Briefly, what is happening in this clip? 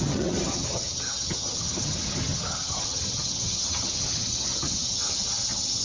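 Steady high-pitched chorus of insects.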